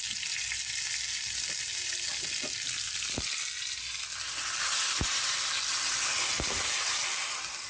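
Tempering of mustard seeds, cumin and curry leaves sizzling in ghee in a small iron tadka ladle. The sizzle swells into a louder hiss about four and a half seconds in as the tempering is poured into the hot rasam, and three sharp clicks are heard along the way.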